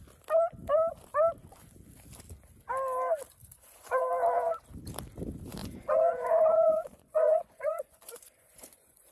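Beagle rabbit hounds baying: three quick yelps about half a second in, then three longer bawls, then two more short yelps near the end.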